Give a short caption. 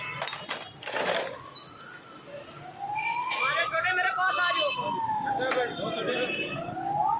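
An emergency vehicle's siren wailing.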